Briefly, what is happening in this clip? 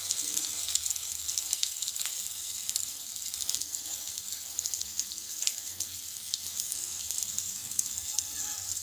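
Stuffed capsicum rings shallow-frying in oil on a nonstick tawa: a steady sizzling hiss with fine crackling pops.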